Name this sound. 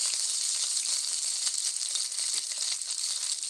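frying food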